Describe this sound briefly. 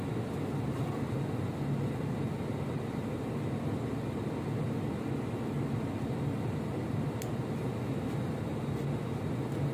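Airliner cabin noise in flight: a steady low rumble that does not change.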